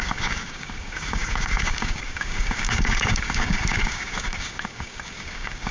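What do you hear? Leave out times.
Mountain bike descending a dirt trail: tyres rolling on dirt under a low rumble, with the chain and frame rattling and knocking over bumps.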